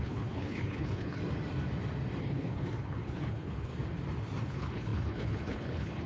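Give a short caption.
Freight train cars rolling past on the rails, a loud, steady noise that is heaviest in the low end.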